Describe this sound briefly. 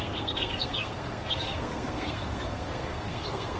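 Songbirds chirping and calling over a steady background.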